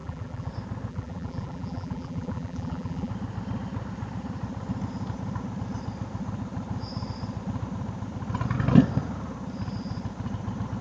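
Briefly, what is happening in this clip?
Heavyweight V-twin motorcycle engine running steadily at low revs.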